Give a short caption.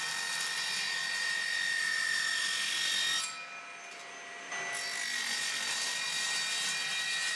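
Circular saw with a carbide-tipped wood blade cutting through aluminium angle.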